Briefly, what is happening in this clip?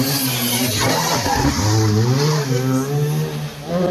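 Rally car engine revving hard through the stage, its note rising and falling repeatedly with throttle and gear changes.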